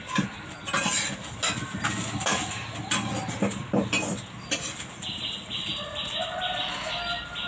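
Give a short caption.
A few sharp clicks and knocks of cooking utensils at a clay stove.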